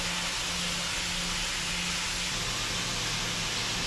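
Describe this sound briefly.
CNC lathe turning Waspaloy, the machine running steadily with a wide hiss and a faint low pulsing hum.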